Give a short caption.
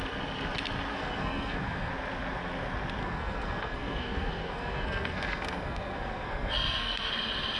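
Wind buffeting the microphone while riding an e-bike.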